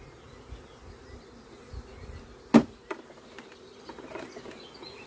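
Carniolan honeybees buzzing steadily around an open hive. A single sharp knock sounds about halfway through.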